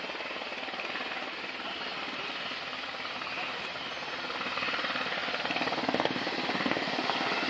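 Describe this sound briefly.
Sikorsky UH-60 Black Hawk helicopter approaching low and settling onto the runway.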